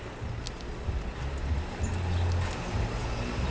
Groenewegje, Den Haag, Netherlands - Magpies building a nest.
Recording made form my window during the lockdown.
Two magpies are busy building a nest on tree just in front of my house.
During the pandemic seems that birds sing even louder.
The suspension of human activities cause sonic peculiarities in urban soundscape; the relationship between bio-phony and anthropo-phony seems more balanced.
Zuid-Holland, Nederland, 23 January 2021